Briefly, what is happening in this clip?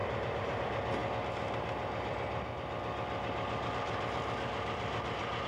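CN diesel yard locomotive running with a steady low throb as it rolls past close by, its wheels and the cars behind it rumbling on the rails.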